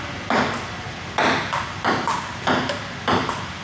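Table tennis rally: the ball clicks sharply off the paddles and the table, about nine hits at an uneven, quick rhythm.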